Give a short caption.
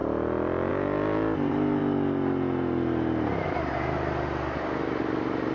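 Royal Enfield Interceptor 650's parallel-twin engine through a Red Rooster aftermarket slip-on exhaust, accelerating on the road.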